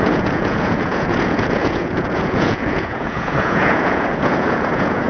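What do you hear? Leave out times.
Steady wind buffeting on a helmet camera's microphone while cycling, with road traffic noise mixed in; it eases briefly late on.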